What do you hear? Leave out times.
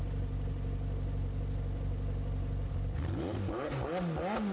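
McLaren 720S twin-turbo V8 idling.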